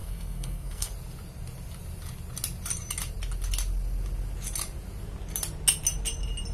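Scattered light metallic clicks and taps of a diesel connecting rod's big end and its bearing shell being handled, metal on metal, over a steady low hum.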